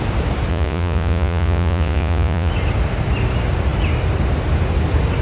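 Woodland ambience: a steady rushing noise with a fluctuating low rumble, and a few faint bird chirps in the middle.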